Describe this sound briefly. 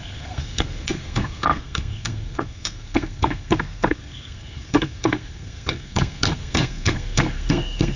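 Garlic cloves being pounded and chopped on a wooden chopping board.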